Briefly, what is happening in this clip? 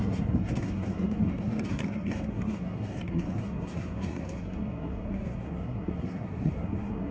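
Kintetsu rapid express electric train running through an underground tunnel, heard from inside the front car.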